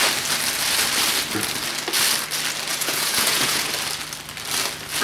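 Clear plastic bag crinkling and rustling in irregular bursts as it is pulled off a new upright vacuum cleaner.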